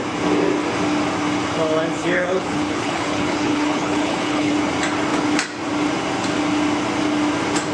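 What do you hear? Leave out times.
Steady machine running noise: a constant low hum with an even whirring over it, typical of an electric motor drive.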